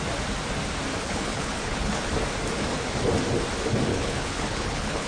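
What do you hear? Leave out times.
Steady rain falling, with low rumbles of distant thunder swelling several times.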